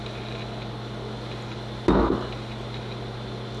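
A single sharp knock about halfway through, over a low steady hum.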